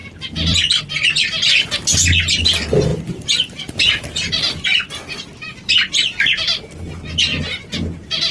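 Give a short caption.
Red-crowned kakariki bathing in a shallow water dish, beating its wings in the water in quick irregular bursts of splashing and fluttering, with a few short high calls among them.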